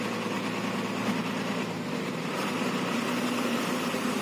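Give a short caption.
A state transport bus's diesel engine running steadily on the highway, heard from inside at the front of the bus, with road and wind noise. The engine note shifts up and down as the bus changes speed, with occasional brief rattles.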